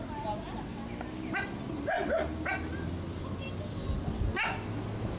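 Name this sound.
dog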